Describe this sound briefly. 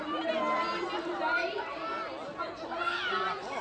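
Onlookers chattering, many voices talking over one another outdoors.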